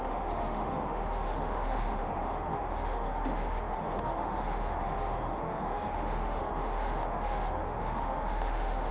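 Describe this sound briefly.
Steady rumble of city traffic and road noise heard from a moving bicycle, with scattered small clicks.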